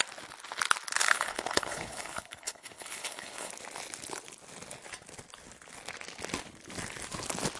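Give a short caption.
Clear plastic bag crinkling and crackling as an insulated double-wall mug is unwrapped from it by hand.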